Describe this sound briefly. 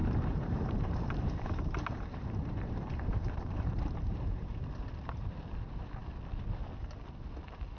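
Wind buffeting an action camera's microphone while a mountain bike rolls along a rocky dirt singletrack, with the rumble and rattle of the ride and a few sharp clicks.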